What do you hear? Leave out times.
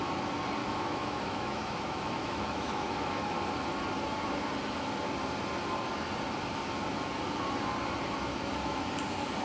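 Large heavy-duty lathe running with a big grooved steel roll in it: a steady machine hum with several held tones that does not change.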